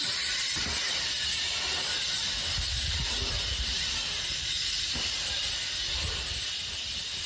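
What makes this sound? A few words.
bicycle tyres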